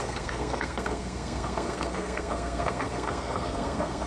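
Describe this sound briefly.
Large glass flower marble rolling along a wooden wave track, running over the carved dips with a soft rolling rumble and scattered light clicks.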